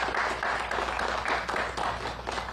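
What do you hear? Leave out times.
A small audience applauding.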